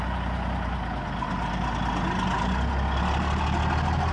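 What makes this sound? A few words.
truck engine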